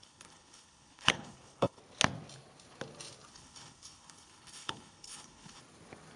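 A hamster bathing in sand in a ceramic bowl: soft scuffling in the sand, broken by sharp knocks, two loud ones about a second apart near the start and a few fainter ones later.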